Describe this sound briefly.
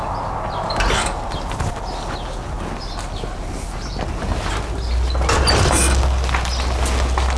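Footsteps on a dirt and gravel lot.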